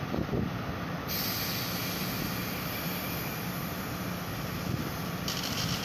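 Tri-Rail diesel-electric locomotive idling with a steady low engine hum while the train waits. A high hiss comes in about a second in and changes to a rougher, ragged noise near the end.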